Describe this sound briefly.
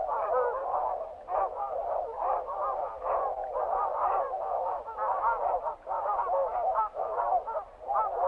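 A roosting flock of barnacle geese calling: a dense chorus of many short, overlapping calls that thins to more separate calls.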